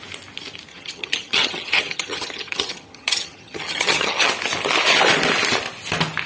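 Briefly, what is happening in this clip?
Plastic and paper wrapping being cut and torn off a small cardboard box by hand, crinkling and tearing in irregular bursts with a few sharp snaps.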